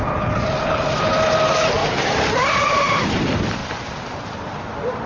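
Fast RC speedboat's motor whining at speed as it runs across the water, the whine rising in pitch about two and a half seconds in, then falling and fading a second later.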